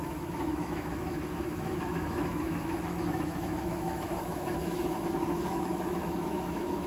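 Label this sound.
spray gun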